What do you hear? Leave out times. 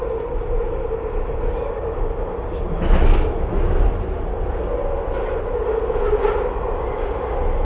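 SkyTrain car running steadily along the Expo Line, heard from inside the car.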